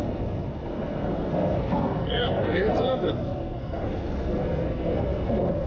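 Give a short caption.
Wind buffeting the microphone.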